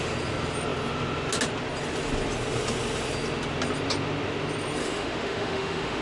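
Tractor engine running steadily as its front loader shifts muck, with two sharp knocks close together about one and a half seconds in.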